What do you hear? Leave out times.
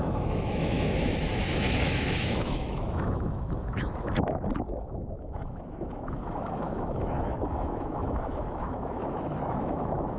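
Sea water sloshing and rumbling against a surfboard and an action camera held at the water's surface, with several bursts of hissing spray.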